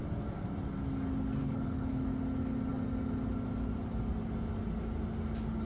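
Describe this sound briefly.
Bus running, heard from inside: a steady low rumble.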